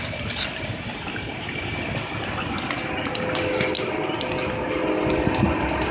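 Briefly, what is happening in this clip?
Rain falling steadily.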